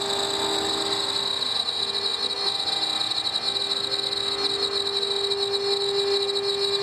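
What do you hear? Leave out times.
CNC milling machine spindle running at high speed while its cutter wet-mills a stone slab under a water coolant jet. It gives a loud, steady high whine with a lower hum beneath it, unchanging throughout.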